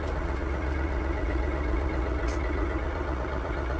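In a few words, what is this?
tractor engine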